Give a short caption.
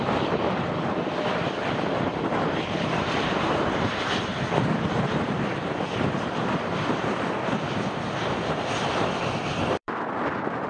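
Steady jet engine noise from a Boeing 737's twin CFM56 turbofans as it rolls along the runway.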